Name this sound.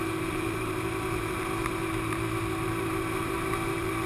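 scooter engine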